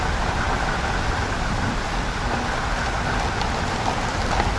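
Steady noise of a thunderstorm's wind and rain, with wind rumbling on the microphone; it cuts off suddenly near the end.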